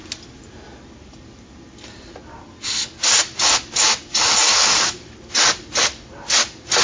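Aerosol carburetor cleaner being sprayed at the fuel line of an outboard motor: a run of short hissing spray bursts beginning about two and a half seconds in, with one longer spray of nearly a second among them.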